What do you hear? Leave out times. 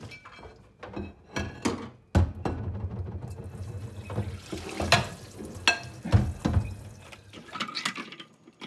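Dishes being washed by hand in a stainless steel sink: a soapy sponge scrubbing a frying pan and plates.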